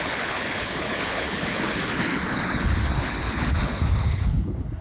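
Wind buffeting a phone's microphone: a steady rushing hiss with low thumps, which drops away sharply near the end.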